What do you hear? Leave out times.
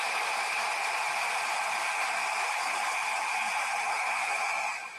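Handheld hair dryer blowing on a freshly painted wooden cutout to dry the paint.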